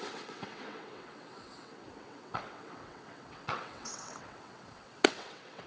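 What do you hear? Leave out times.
Aerial firework shells bursting: about nine sharp bangs at uneven intervals, some in close pairs, each trailing off in a short echo.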